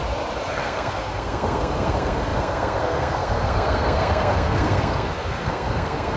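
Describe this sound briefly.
Steady outdoor background rumble and hiss picked up by a handheld camera microphone.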